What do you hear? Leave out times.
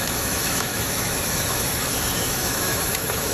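Steady rushing noise of a tabletop yakiniku grill: thin beef and pork belly slices sizzling on the hot plate under the extractor hood's fan, with a few sharp pops.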